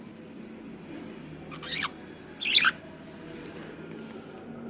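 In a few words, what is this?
budgerigar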